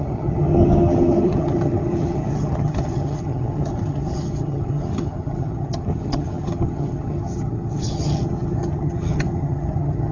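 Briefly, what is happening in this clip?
Third-generation Chevrolet Camaro's engine running.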